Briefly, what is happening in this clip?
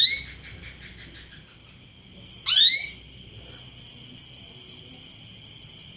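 Female domestic canary giving its call to be mated.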